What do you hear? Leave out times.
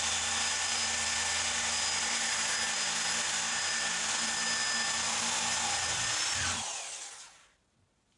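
Electric drill with a spade bit boring an eye hole through a pumpkin's rind, running at a steady full-speed whine.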